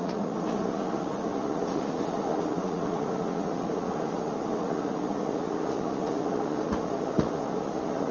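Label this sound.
washing machine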